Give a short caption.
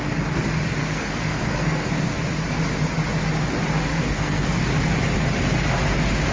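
Stainless-steel drum vegetable washing machine running: a steady machine hum under the hiss of water spraying from its nozzles into the drum.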